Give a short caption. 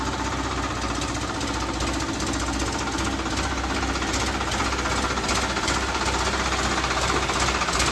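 Tractor diesel engine running steadily with a fast, even knock, gradually getting louder.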